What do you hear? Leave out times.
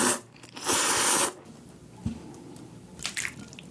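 Close-miked eating of budae-jjigae (Korean army stew): loud slurps of ramen noodles and soup, several times over, with chewing and wet mouth sounds between them.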